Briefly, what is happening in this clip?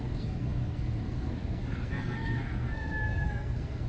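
Rooster crowing faintly.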